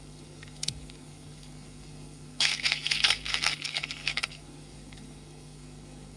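Small hard beads rattling and clicking together for about two seconds, with a single click about a second earlier, over a faint steady hum.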